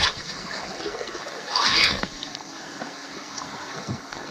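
Steady rush of river current around a wooden boat, with two short scratchy noises about two seconds apart, the first right at the start.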